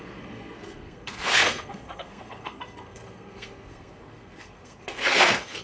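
A steel shovel scraping through wet mud across a concrete floor, twice, each scrape about half a second, with chickens clucking in the background.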